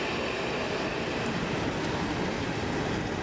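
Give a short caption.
Two Class 37 diesel locomotives, each with an English Electric V12 engine, hauling a test train past at speed.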